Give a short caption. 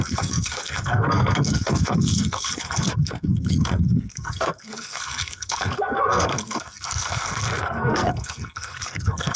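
Seawater slapping and splashing against the hull of a small wooden boat, in irregular bursts.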